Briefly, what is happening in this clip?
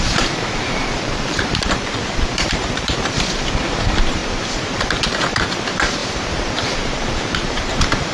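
Computer keyboard keystrokes, irregular and spaced out, as a command is typed, over a steady background hiss.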